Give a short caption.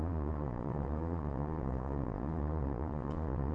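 Steady cabin noise of an Airbus A321-211 in flight, heard from a window seat beside the wing: the low, even drone of its CFM56 turbofan engines and rushing airflow, with a faint steady hum running through it.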